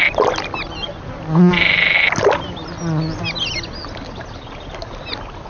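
Male marsh frogs calling: two loud, pulsed croaking calls about half a second each, one at the start and one about one and a half seconds in, with fainter short chirps afterwards. These are males' advertisement calls to attract females and hold a territory.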